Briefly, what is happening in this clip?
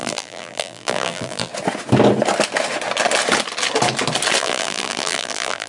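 A small cardboard blind box being handled and its flap opened, with scattered light clicks and scrapes.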